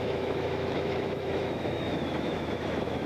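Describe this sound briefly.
Honda Crosstourer's V4 engine running while riding, with steady wind rush over the microphone.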